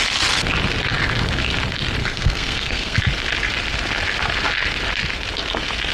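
Bicycle tyres rolling on a gravel path with a dense hiss, cutting off sharply about half a second in to a quieter crackling haze with scattered small clicks.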